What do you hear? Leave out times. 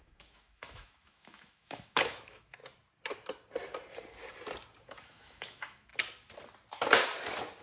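Scattered clicks and knocks.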